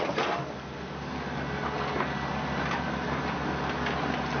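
Hitachi EX120 excavator's diesel engine running steadily while the loaded mud bucket is swung, with a burst of crackling noise in the first half second.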